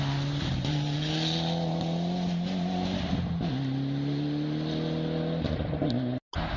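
Mitsubishi Lancer Evolution rally car's turbocharged four-cylinder engine accelerating hard past and away, its pitch rising through each gear, with upshifts about a second in and again about halfway through. The sound cuts out briefly twice near the end.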